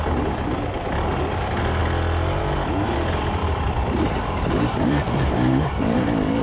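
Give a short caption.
Husqvarna TE 300i two-stroke dirt bike engine revving up and down under repeated throttle blips, its pitch rising and falling again and again while it picks through a rocky climb.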